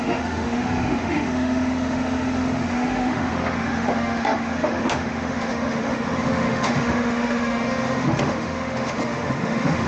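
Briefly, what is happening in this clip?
Komatsu mini excavator's diesel engine running steadily as the machine crawls onto a flatbed trailer.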